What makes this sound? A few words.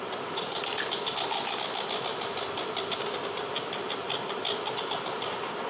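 squirrel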